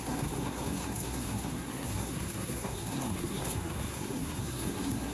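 John Deere 300 corn picker running, husked ears of corn tumbling off its elevator chute into the wagon in a steady, dense clatter.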